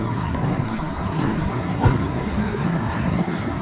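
Vehicle engine and tyres heard from inside the cab while driving slowly over a grass field: a steady low rumble with a couple of faint knocks about two seconds in.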